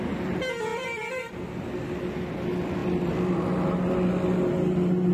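Busy highway traffic of trucks and motorbikes, with a vehicle horn honking briefly about half a second in. A steady low drone of engines follows.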